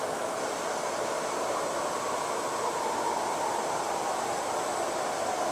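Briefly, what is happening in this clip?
Fryer MC-45 vertical machining center running with its axes traversing: a steady mechanical whir whose tone wavers slowly.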